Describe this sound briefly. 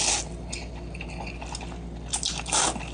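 Close-miked eating of instant noodles: several short, wet bursts of chewing and slurping with pauses between them.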